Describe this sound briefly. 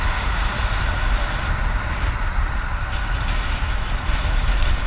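Steady wind rumble on the microphone of a road bicycle in motion, with the hum of its tyres rolling on asphalt.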